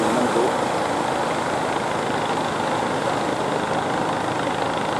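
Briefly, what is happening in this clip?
Steady rush of breaking surf and sea.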